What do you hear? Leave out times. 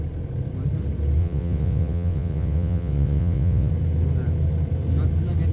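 Mercedes-Benz O530 Citaro city bus on the move, heard from inside the passenger cabin: a steady engine drone and road noise.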